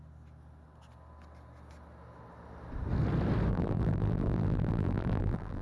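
2003 Lennox Elite 1.5-ton heat pump outdoor unit running with a steady low hum; about three seconds in, the air blast from its top-discharge condenser fan rushes loudly into the microphone, then cuts off suddenly about two and a half seconds later.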